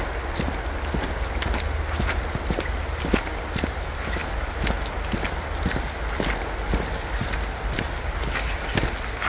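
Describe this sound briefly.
Footsteps of a person walking along a dirt and leaf-strewn forest trail: an even run of steps over a low steady rumble on the microphone.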